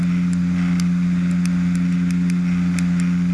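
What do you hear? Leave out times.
Ultralight trike's engine and pusher propeller running at steady cruise power, a loud even drone.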